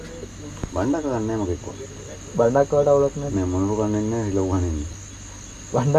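A man's voice in four long, wavering, drawn-out phrases, sung or chanted rather than spoken, over a steady high chirring of crickets.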